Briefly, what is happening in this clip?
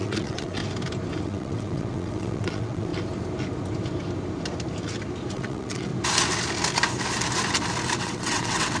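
Close-up chewing of a fried chicken sandwich: wet mouth clicks and crunching.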